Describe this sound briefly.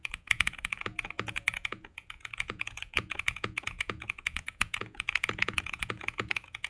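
Fast, continuous typing on a modded, gasket-mounted Freebird 60 mechanical keyboard with stock Prevail Epsilon linear switches, an FR4 plate and Japanese BOW keycaps: dense rapid key clacks.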